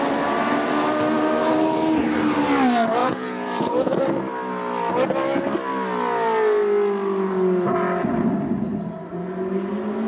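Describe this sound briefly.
Ferrari 458 Challenge's 4.5-litre V8 through straight pipes, very loud, revving high as it accelerates.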